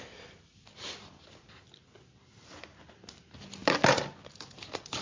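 Cardboard box being handled and pried open by hand: scattered rustles and scrapes of cardboard, with the loudest scrape about four seconds in as a flap is pulled at.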